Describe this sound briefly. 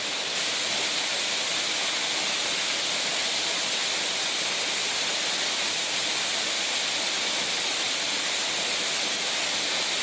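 Waterfall pouring down onto wet rock ledges: a steady rush of falling, splashing water with a strong hiss, unchanging throughout.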